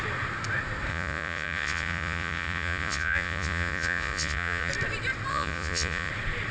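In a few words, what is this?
splash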